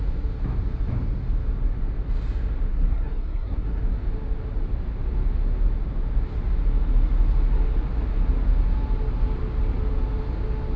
Taichung Station - Next to the station
Station broadcast messages, Railway Construction, Birdsong, Zoom H4n + Soundman OKM II
Dong District, Taichung City, Taiwan